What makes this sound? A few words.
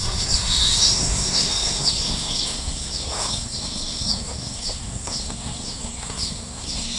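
animal call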